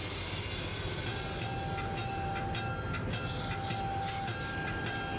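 Diesel locomotive under way, heard from inside its cab. About a second in, a bell starts ringing, struck about three times a second with a steady ring between strikes.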